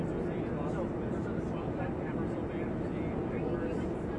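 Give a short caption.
Steady engine and airflow noise inside an airliner's passenger cabin in flight, with indistinct passenger conversation under it.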